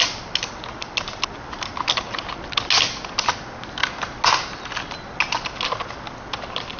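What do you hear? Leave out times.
Typing on a computer keyboard.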